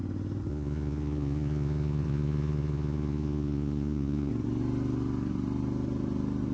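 Polaris Sportsman 850 Highlifter ATV's parallel-twin engine running steadily while being ridden, getting a little louder about a half to one and a half seconds in.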